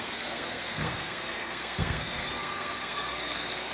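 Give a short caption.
Vacuum or dust-extraction machine running steadily, a constant rushing noise with a thin high whine.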